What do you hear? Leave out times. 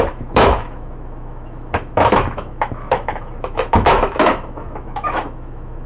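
A Tonka toy tow truck being stomped and crushed under cowboy boots: irregular sharp cracks, snaps and knocks of its body and boom giving way, some in quick clusters, over a steady low hum.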